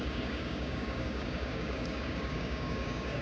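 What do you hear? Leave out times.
Pakistan Railways GEU-40 diesel-electric locomotive passing close by at low speed as it pulls its train away. The diesel engine runs with a steady low rumble under the wheel and track noise.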